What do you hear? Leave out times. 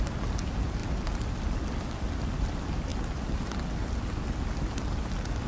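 Steady rain falling: an even hiss full of small, scattered drop ticks, with no change in strength.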